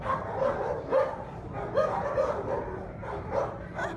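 Small dog barking in a run of short, sharp barks, about two a second, the loudest about a second in.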